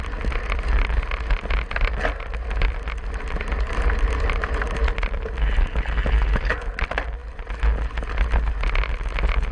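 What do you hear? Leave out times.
Cyclocross bike ridden at speed over bumpy grass: wind buffets the handlebar-mounted microphone with a heavy low rumble, the tyres hiss and rumble on the turf, and the bike rattles and knocks over the bumps many times.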